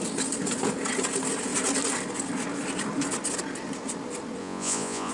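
Cardboard and adhesive tape being handled and pressed by hand on a cutting mat: a quick run of rustling, scratching and light ticks as the cardboard boat hull is turned and the tape smoothed down.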